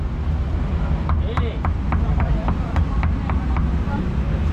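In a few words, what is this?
cleaver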